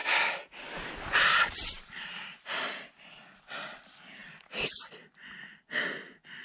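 A man's heavy, rapid breathing close to the microphone, about two gasping breaths a second, one sharper than the rest a little past four and a half seconds in. He is out of breath after just dodging an avalanche that swept over him.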